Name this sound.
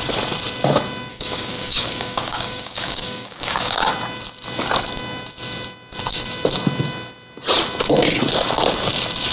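card pack wrapper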